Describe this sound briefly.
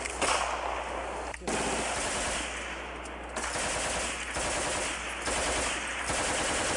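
Automatic gunfire: short bursts and single shots from machine guns.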